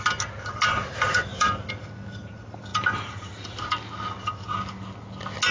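Screwdriver clinking and scraping against the steel hold-down pin and spring of a 2003 Ford Explorer's parking-brake shoe while prying to free the pin. The clinks are sharp and irregular, each with a brief metallic ring, and the loudest comes just before the end.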